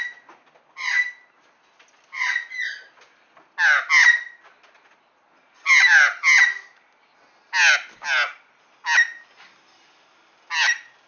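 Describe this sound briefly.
Australian magpie giving a series of about a dozen short, loud calls, several in quick pairs, each falling in pitch.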